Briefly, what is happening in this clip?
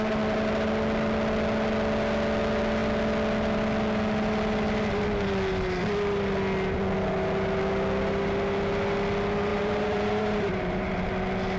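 Tiga SC84 sports racer's engine running hard at a high, nearly steady engine speed, heard loud from the open cockpit.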